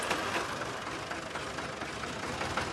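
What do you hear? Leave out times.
Small electric motor and gearing of a homemade model tractor trolley's tipping mechanism running, starting suddenly, with a low hum and a rapid, even clattering of ticks as the bed tilts up to dump its straw load.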